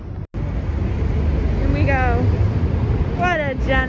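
City street noise: a steady low rumble of traffic and wind on a handheld phone microphone. It cuts out briefly about half a second in, and a short wordless voice sound comes twice, about two seconds in and again near the end.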